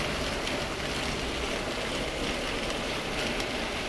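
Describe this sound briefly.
A 00 gauge model freight train rolling along the track.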